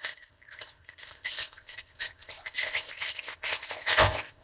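Foil wrapper of a Topps Opening Day baseball card pack crinkling and tearing as it is ripped open by hand: a string of crackly rustles, loudest near the end.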